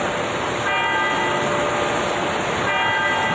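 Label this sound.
church bell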